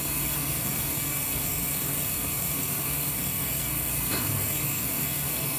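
Electric potter's wheel running steadily: a low, even hum with a faint hiss.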